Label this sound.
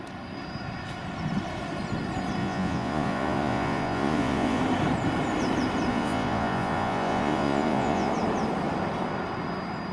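aircraft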